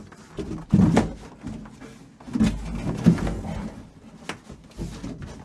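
Irregular knocks, scrapes and rustling as a large boxed item is handled and unpacked.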